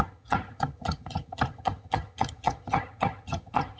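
A chef's knife chopping cucumber on a cutting board, quick even strokes at about four a second, stopping just before the end.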